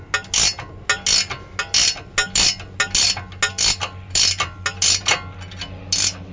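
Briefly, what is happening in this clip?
Hand ratchet wrench clicking on each back-stroke as a stubborn locking nut (no cotter pin) is slowly worked off.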